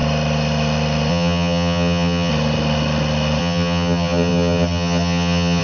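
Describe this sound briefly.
Bobcat S70 skid-steer loader's small three-cylinder Kubota diesel running steadily while the loader arms raise and lower the bucket and the machine drives about.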